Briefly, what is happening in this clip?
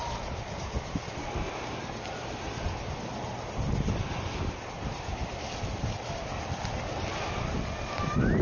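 Insects chirping in a steady, fast-pulsing high trill.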